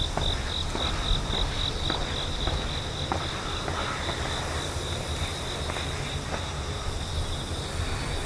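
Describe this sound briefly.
Crickets chirping in one steady, high, pulsing trill, with a walker's footsteps and a low rumble underneath.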